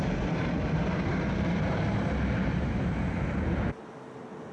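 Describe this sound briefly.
Jet engines of a twin-engine Airbus widebody airliner climbing out after takeoff: a loud, steady roar whose pitch slides down as it passes overhead.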